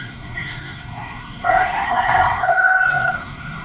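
A rooster crowing once, faint, starting about one and a half seconds in and lasting nearly two seconds.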